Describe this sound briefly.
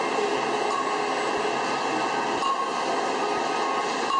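BEMATO BMT 1300NCT NC radial drilling machine drilling a steel ring: a steady whine from the spindle drive over the hiss of the bit cutting steel under coolant, with a few faint clinks.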